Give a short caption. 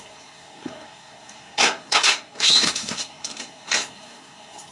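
Locking pliers and steel clanking and rattling against the sheet-metal tank in about ten short, sharp bursts.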